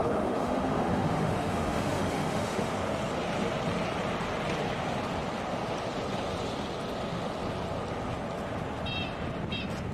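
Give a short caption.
Tram running on its rails, a steady mechanical noise with a tone that comes and goes.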